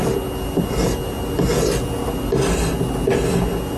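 Light scraping passes of a coarse CBN (elbor) stone on a guided sharpening system's arm across a CPR-steel knife's convex bevel, with a small knock about every 0.8 s, the loudest about two and a half seconds in. These are trial strokes while the stone's contact and angle on the bevel are being set.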